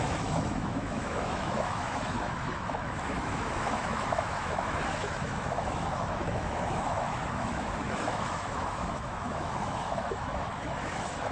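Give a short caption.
Steady rush of car traffic passing close by, mixed with wind blowing across the microphone.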